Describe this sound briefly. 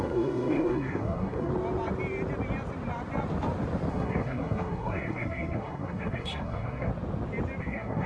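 Motorcycles riding at speed under heavy wind buffeting on the microphone.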